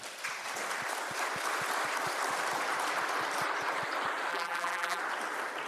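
Audience applauding: a few scattered claps at first, building within a second or two into full, steady applause.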